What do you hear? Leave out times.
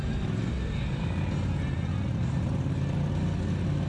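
ATV engine running under load, its revs rising and falling; the machine is a Polaris Sportsman 850 with its 850 cc parallel twin.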